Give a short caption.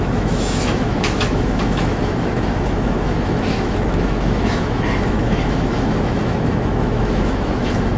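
Diesel engines of a Voith Schneider tug running with a steady, loud low rumble, heard from the tug's deck. Short rattles and knocks come through a few times over it.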